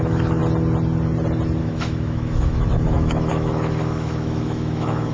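A steady low mechanical hum, as of a motor running nearby, with a few faint clicks and a brief low thump about two and a half seconds in.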